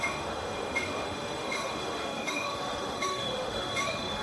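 Passenger train coaches rolling past close by: a steady rumble with regular wheel clicks about every three-quarters of a second.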